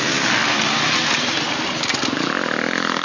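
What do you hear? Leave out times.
Several motocross bikes racing, their engines revving up and down and overlapping one another.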